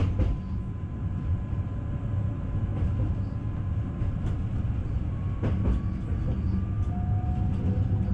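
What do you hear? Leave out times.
Newag Impuls 2 regional train heard from inside the carriage while running, with a steady low rumble. Faint slowly rising whines and occasional sharp clicks of the wheels over rail joints sound through the rumble.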